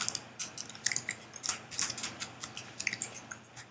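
Computer keyboard keys tapped in faint, irregular clicks over a low steady hum.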